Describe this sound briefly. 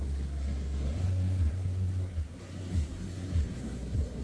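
Rough surf washing and breaking in a steady rush.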